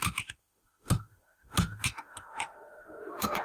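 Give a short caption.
Computer keyboard being typed on: irregular runs of key clicks with short pauses between words.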